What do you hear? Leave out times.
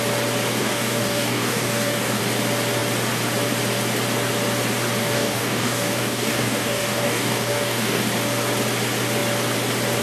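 Steady hum and hiss of aquarium equipment running, with a faint higher tone that pulses on and off at an even rhythm.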